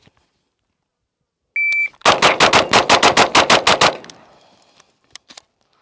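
A shot-timer beep, then a rapid string of about a dozen shots over roughly two seconds from a Grand Power Stribog SP9A3S 9 mm pistol. The shots die away in a fading echo.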